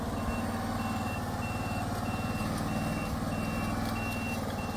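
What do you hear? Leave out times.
Farm machine engine running steadily.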